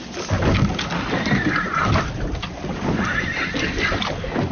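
Choppy water knocking and slapping against a small boat's hull, with wind on the microphone, as a few irregular low thumps over a steady rush.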